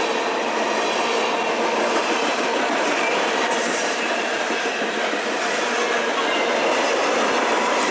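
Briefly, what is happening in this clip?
Loud, steady rolling noise of freight cars (tank cars and covered hoppers) passing close by: steel wheels running on the rails, with the rattle of the cars.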